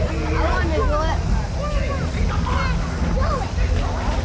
neoscenes: state fair water balls
CO, USA, August 2011